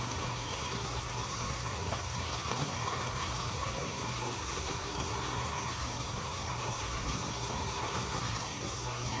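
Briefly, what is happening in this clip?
Steady rushing of churned pond water with a constant low hum, typical of a koi pond's pump and water return running.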